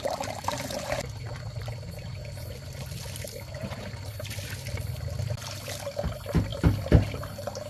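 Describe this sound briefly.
Water running or pouring in a steady stream.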